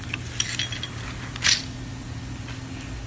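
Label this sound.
nail polish bottle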